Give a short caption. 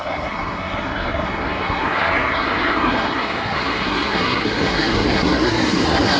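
Airbus A321neo (A321-251NX) on final approach, its CFM LEAP-1A turbofan engines making a steady rushing noise with a whine.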